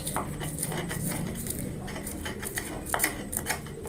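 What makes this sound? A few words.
mortar and pestle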